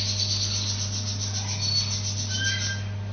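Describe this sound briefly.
A steady low electrical hum.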